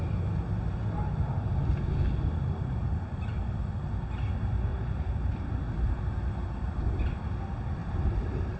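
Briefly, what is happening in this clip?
Diesel locomotive with an EMD 645 engine idling.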